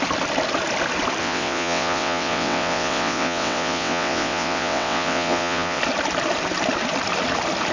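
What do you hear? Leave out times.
Small rocky creek running over stones: a steady rush and trickle of water.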